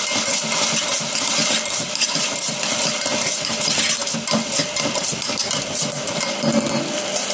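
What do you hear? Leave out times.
Onions and ginger-garlic paste frying in oil in a stainless steel pot, sizzling while a metal spoon stirs and scrapes against the pot, with many quick clinks of metal on metal.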